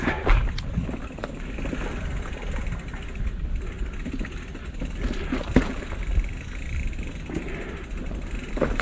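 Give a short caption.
Full-suspension mountain bike ridden over a rough dirt trail: a steady low rumble of tyres and air, broken by frequent knocks and rattles as the bike goes over bumps.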